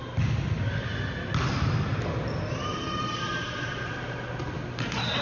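Volleyball being struck by hands during a rally on an indoor hardwood court: sharp slaps that echo in the gym, one just after the start, a sharper one about one and a half seconds in, and a spike hitting a block at the net near the end.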